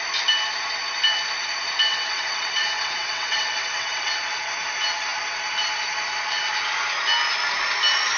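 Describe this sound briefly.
Model diesel locomotive sound decoder playing a running prime mover.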